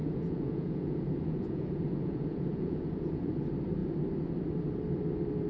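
Cabin noise of a jet airliner in flight: a loud, steady rumble of engines and rushing air heard through the fuselage, with a faint steady hum.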